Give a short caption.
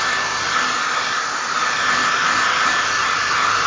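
Hair dryer running steadily.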